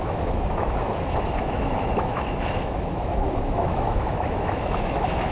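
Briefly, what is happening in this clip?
Steady rushing of creek water mixed with wind buffeting the microphone.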